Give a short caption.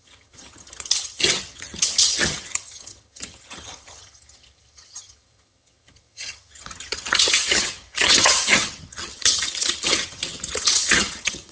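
Hands stretching, pulling apart and pressing a sticky glossy slime with clay mixed in, making wet, sticky crackling and clicking.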